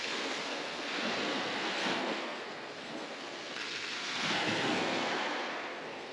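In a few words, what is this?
waves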